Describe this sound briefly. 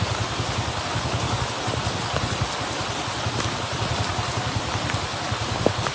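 Heavy rain pouring steadily onto a flooded street, with scattered sharper drop ticks and a low rumble underneath.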